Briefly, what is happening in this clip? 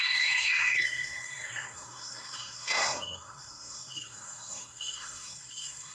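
Insects droning steadily in one high, even tone.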